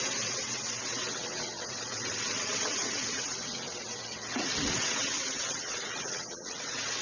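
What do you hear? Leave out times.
Corded stick vacuum running over shag rugs, its steady suction noise swelling and dipping as the head is pushed back and forth.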